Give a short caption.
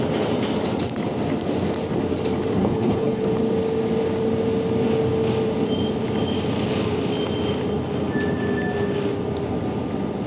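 Budapest tram's traction motors whining, with wheel and track rumble.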